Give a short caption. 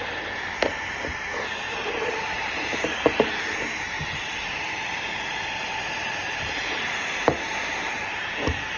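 Xiaomi Mi Vacuum Cleaner Mini handheld vacuum running steadily on the lower of its two power settings, with a few light knocks as the brush nozzle meets the furniture.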